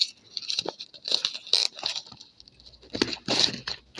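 Clear plastic shrink wrap being picked at and torn off a phone box, crinkling and crackling in short irregular spells, loudest a little after three seconds in.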